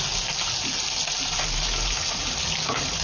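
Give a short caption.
Fish frying in hot oil in a pan.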